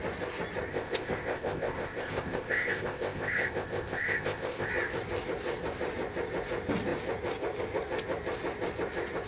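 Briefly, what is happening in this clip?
A small engine running steadily with a fast, even pulse.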